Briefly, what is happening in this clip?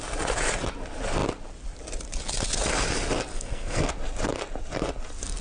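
Block ice coated in milk powder being bitten and crunched between the teeth.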